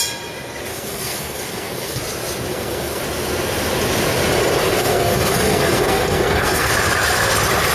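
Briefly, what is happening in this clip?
Trams running on street track.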